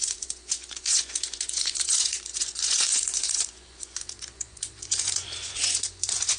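Foil wrapper of a Yu-Gi-Oh Mega Tin booster pack crinkling as it is handled and torn open, in short irregular spells of crackling that are loudest about halfway through.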